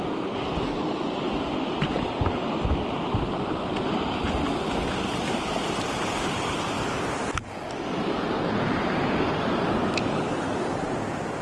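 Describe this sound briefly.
Creek water rushing over a low weir, a steady rush of noise.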